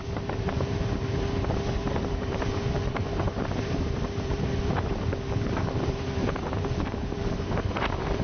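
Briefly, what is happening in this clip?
Mercury outboard motor on a rigid inflatable boat running hard at planing speed, with water rushing and spraying past the hull. Heavy wind buffets the microphone.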